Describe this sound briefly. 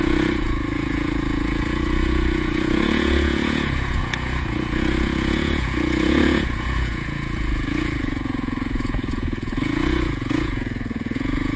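A 2005 Honda CRF450 dirt bike's single-cylinder four-stroke engine running as it is ridden, its pitch rising and falling again and again with the throttle. Sharp knocks and rattles from the bike jolting over the rough trail come through now and then.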